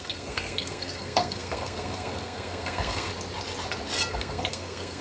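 Paneer cubes sizzling steadily in hot oil in a wok. A slotted steel spoon gives a few light clicks and scrapes against the pan as the pieces are lifted out to drain.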